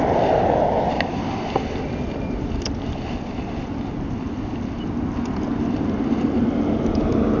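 Wind buffeting the camera microphone: a steady low rumble and rush, with a few faint clicks.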